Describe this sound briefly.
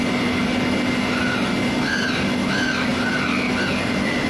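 Birds calling, short calls repeated at irregular intervals throughout, over a faint steady low hum.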